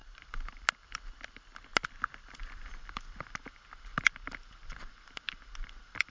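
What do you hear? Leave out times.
Steady rain hissing on the water, with many irregular sharp taps of drops landing close by.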